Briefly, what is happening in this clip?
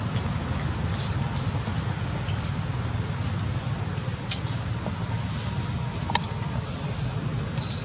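Steady outdoor ambience: a constant high-pitched insect drone over a low rumble, with a few faint short clicks.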